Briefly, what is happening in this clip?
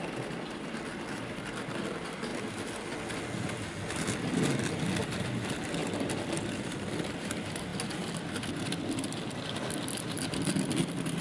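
OO gauge model train of coal wagons running past on the layout's track, wheels clicking steadily over the rail joints with the hum of the locomotive's motor.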